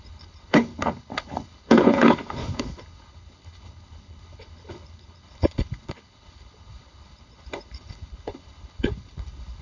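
Carburetor and its fittings on a Honda Dio scooter being wrenched at by hand: scattered clicks and knocks of parts being worked loose, loudest in a cluster about one and a half to two and a half seconds in. The parts are stiff and hard to remove.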